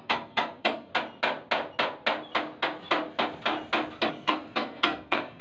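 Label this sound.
hammer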